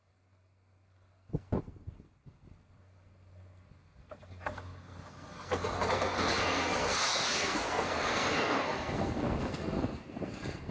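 PESA SA133 diesel multiple unit (railbus) approaching with a steady low engine hum that slowly grows. From about halfway it passes close by, loud with wheel and engine noise, and sharp clicks of the wheels over the rail joints come near the end.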